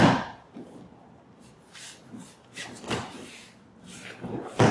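A body hitting the dojo mat in an aikido breakfall just after the start, then shuffling barefoot steps on the mat and further thumps, the last strong one near the end.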